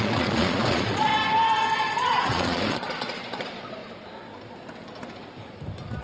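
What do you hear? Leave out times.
Badminton rally: sharp racket hits on the shuttlecock.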